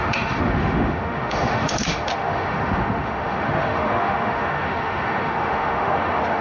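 Sharp metallic clicks of an Air Arms TX200 spring-piston rifle being cocked and loaded with its underlever: one click just after the start, a quick cluster of louder clicks about two seconds in, and another near the end, over a steady background hiss.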